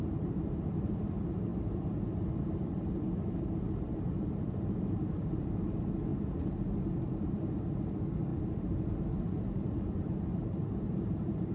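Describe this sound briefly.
Boeing 737-200's Pratt & Whitney JT8D-9A low-bypass turbofans at takeoff power, heard from inside the cabin over the wing as a loud, steady, deep engine noise through the takeoff roll and initial climb.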